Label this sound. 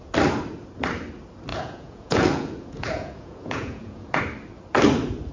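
footsteps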